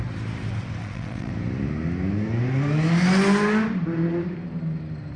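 Motorcycle engine revving up, its note rising for about two seconds to a loud peak about three and a half seconds in, then dropping to a lower, steadier note.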